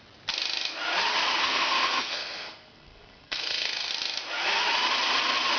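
Evo Sportster 1200 starter motor cranking the V-twin engine with its spark plugs removed, in two bursts of about two seconds each. It seems to lack power, a fault traced to bad battery cable leads.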